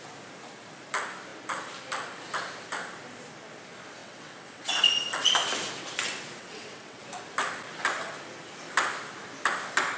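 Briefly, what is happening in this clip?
Table tennis ball rallies: the ball clicks off the rubber paddles and the table in quick alternating taps. There are four bursts of play, with short pauses between the points.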